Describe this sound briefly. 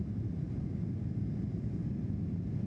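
Boeing 747-400 cabin noise during the climb-out after takeoff: the steady roar of the four engines at climb power and the rush of air past the fuselage, heard from a window seat over the wing.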